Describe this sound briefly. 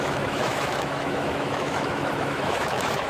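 Kawasaki Rouser 135 LS single-cylinder engine running at speed, mostly buried under loud wind rushing over the microphone.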